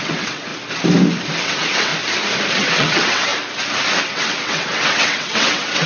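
Crumpled brown kraft packing paper rustling and crinkling as it is pulled out of a cardboard box and thrown aside, with a dull thump about a second in.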